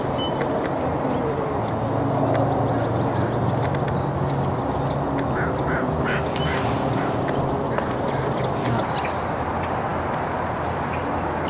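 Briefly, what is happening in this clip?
Pond-side ambience: ducks calling a few times over steady background noise, with many short, high chirps and trills from small birds scattered throughout.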